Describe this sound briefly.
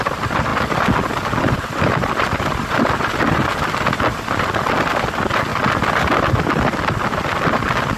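Steady rushing wind buffeting the microphone of a motorcycle riding at highway speed, with road and engine noise underneath.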